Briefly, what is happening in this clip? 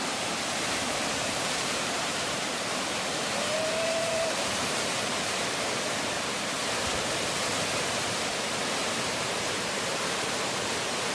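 Steady roar of river whitewater rapids pouring over rocks around a standing wave.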